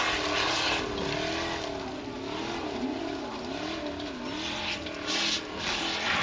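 Formula Offroad buggy's engine revving hard and unevenly on a steep gravel hill climb, its pitch swinging up and down as the paddle tyres spin and bite. Spraying gravel hisses over it, surging twice near the end.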